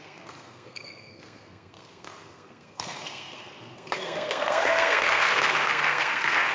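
Badminton rally: sharp racket hits on the shuttlecock and squeaks of shoes on the court floor. From about four and a half seconds in, spectators applaud and cheer as the rally ends, which is the loudest sound.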